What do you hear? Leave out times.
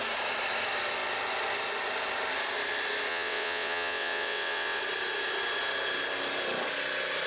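Handheld power saw cutting a plastic sheet.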